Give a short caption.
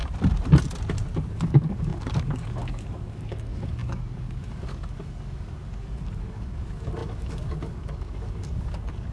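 Pickup truck driving slowly over a rough wooded dirt trail, heard from inside the cab.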